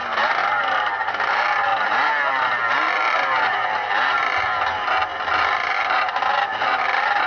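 Several motocross dirt bike engines running together on the start line, throttles blipped so their pitch keeps rising and falling. There are two brief low thumps, one just after the start and one near the middle.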